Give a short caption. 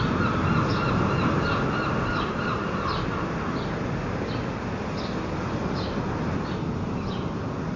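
Birds calling at the seashore.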